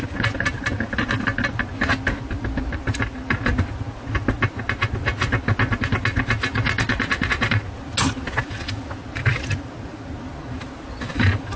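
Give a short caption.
Sharp metallic clicks and taps as the soft-soldered pendant and soldering iron are handled against a metal tray.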